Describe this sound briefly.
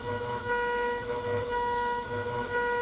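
CNC 6040 router spindle at 28,000 RPM milling aluminium with an end mill.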